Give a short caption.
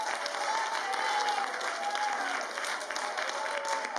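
Audience applause: many hands clapping steadily.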